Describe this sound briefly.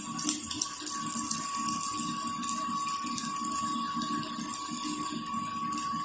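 Aloo bondas in dosa batter sizzling steadily as they deep-fry in hot oil.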